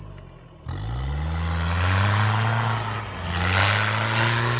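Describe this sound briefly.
Toyota Hilux Surf's engine revving hard under load as the truck climbs through deep snow.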